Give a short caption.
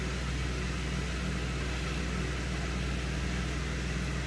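Steady low background hum with a faint hiss, even and unchanging throughout.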